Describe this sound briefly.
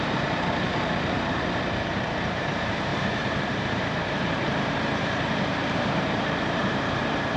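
Husqvarna Svartpilen 401's single-cylinder engine running under way, over a steady rush of wind and road noise.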